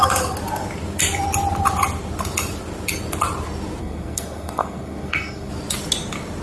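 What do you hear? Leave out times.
Small metal gearbox parts and a pick clicking and clinking as a cordless drill's planetary gearbox is taken apart by hand.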